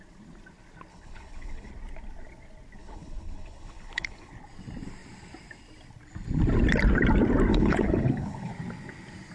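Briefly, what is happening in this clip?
Scuba diver's exhaled bubbles from the regulator, recorded underwater.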